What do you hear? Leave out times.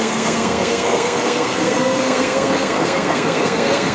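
Comeng electric suburban train pulling away, its traction motors whining in several tones that rise slowly in pitch as it gathers speed, over the rolling noise of its wheels on the rails.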